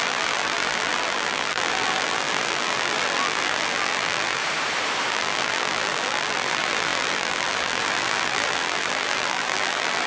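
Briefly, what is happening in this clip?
Steady rain falling, an even, unbroken hiss that neither swells nor fades.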